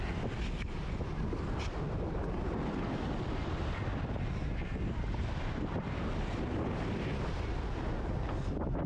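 Loud, steady wind buffeting the camera microphone, with sea surf beneath it.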